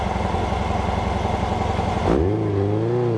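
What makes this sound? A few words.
car engine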